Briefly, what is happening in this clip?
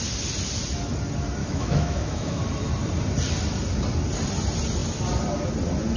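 Machine-shop noise: a steady low rumble of running machinery.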